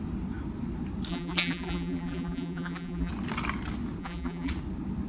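Thin plastic water bottle crinkling and clicking as it is handled and drunk from, with small swallowing sounds, over a steady low hum.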